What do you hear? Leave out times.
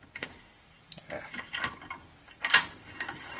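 Scattered light metallic clicks and rubbing as the flywheel shaft of a Harley-Davidson shovelhead lower end is turned and rocked by hand in its crankcase.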